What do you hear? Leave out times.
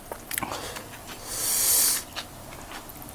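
Close-miked mukbang eating sounds: chewing and wet lip-smacking clicks as chicken adobo and rice are eaten by hand, with a few longer sucking slurps of meat off the fingers and bones.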